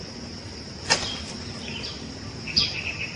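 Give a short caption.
Forest ambience.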